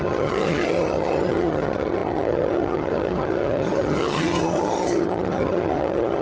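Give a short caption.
A motorcycle engine running hard as the bike laps the wooden wall of a well of death.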